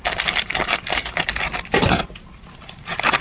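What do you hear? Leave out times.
Paper and plastic wrapping being torn and crinkled by hand while a small parcel is unwrapped, with sharp clicks and taps now and then.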